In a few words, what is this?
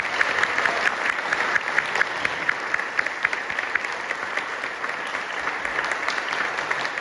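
audience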